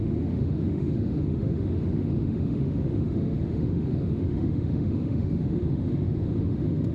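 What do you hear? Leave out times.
Airbus A320 cabin noise heard from a rear window seat: a steady, deep drone of the twin jet engines and rushing airflow as the airliner climbs after take-off.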